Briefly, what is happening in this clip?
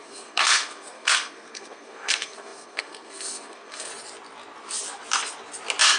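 Plastic palmrest of a Dell Inspiron 15z laptop being pressed down onto the base, its clips snapping into place in a string of sharp, irregular clicks.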